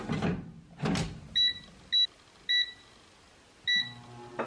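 Gourmia air fryer being set to preheat: the basket clunks into place about a second in, the control panel gives four short beeps as its buttons are pressed, and its fan starts a steady hum near the end.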